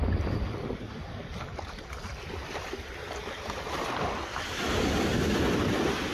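Small sea waves washing and splashing around feet wading in the shallows, with wind buffeting the microphone. The wash swells loudest a little past the middle.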